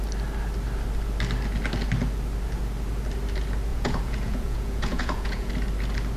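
Computer keyboard typing: a few short runs of keystrokes with pauses between them.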